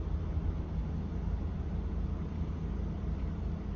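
Steady low hum of a car's idling engine, heard inside the cabin.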